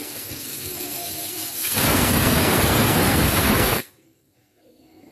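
Pressure cooker whistle letting off steam: a steady hiss, then a loud rush of steam for about two seconds that stops abruptly.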